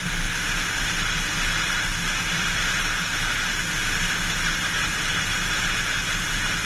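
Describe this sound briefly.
Steady rush of tyre and wind noise from a car cruising at highway speed, with a low rumble beneath.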